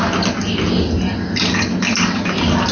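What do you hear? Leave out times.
Cold tea poured from a jug into glasses packed with ice cubes: faint splashing of liquid, with sharp clicks of ice and glass.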